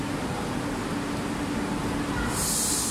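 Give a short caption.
Barcelona metro train standing at the platform with a steady hum.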